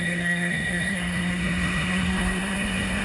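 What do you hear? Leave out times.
Electric motor and propeller of an RC FPV plane, heard from the onboard camera, droning steadily with a high motor whine over wind rumble.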